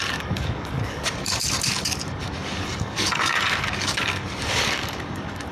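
Dry cat food kibble rattling in a plastic jar and spilling out in about four short bursts, the loudest about halfway through.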